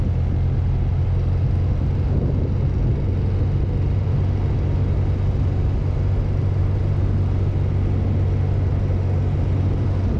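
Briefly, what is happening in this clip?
BMW R100 CS air-cooled 980 cc flat-twin boxer engine running at a steady cruise while riding, with no revving or gear changes.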